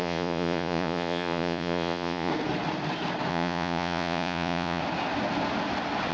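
MBTA Red Line rapid-transit train running along the track beside the platform: a loud, steady rumble and rattle of wheels on rail.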